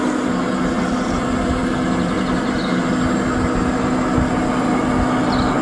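G-scale model diesel railbuses and locomotives giving out their onboard engine sound, a steady diesel idling drone with a constant low hum.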